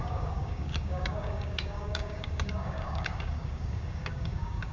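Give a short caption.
Scattered light clicks at irregular spacing over a steady low hum.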